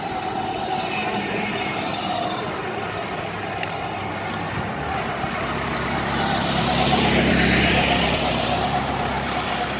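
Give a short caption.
Road traffic noise, with a motor vehicle passing close by.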